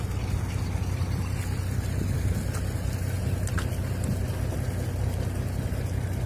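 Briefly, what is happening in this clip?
Engine of a wooden motor boat running with a steady low drone.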